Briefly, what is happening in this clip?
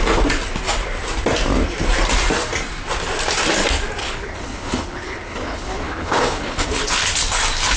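Panini Chronicles basketball fat packs being ripped open by hand: wrappers tearing and crinkling as the cards are handled.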